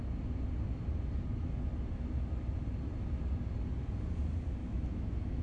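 Steady low drone of the reactive ion etcher's vacuum pumping equipment running, unchanging throughout.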